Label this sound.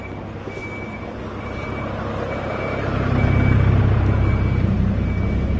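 reversing alarm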